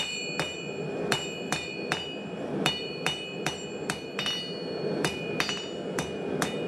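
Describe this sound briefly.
Hand hammer striking hot steel on an anvil, drawing the awl end of a forged awl/chisel out to a point.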